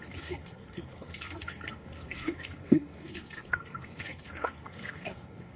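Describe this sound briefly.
Muddy water trickling and dripping as hands scoop mud and water from a shallow hole, with many small wet splashes.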